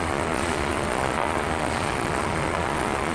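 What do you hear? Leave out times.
Steady city traffic noise on a rain-wet avenue, with a heavy truck's diesel engine running.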